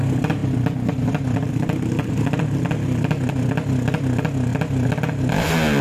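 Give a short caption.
Tuned 200 cc underbone (bebek) drag-bike engine running stationary through an open aftermarket exhaust, idling steadily between sharp throttle blips.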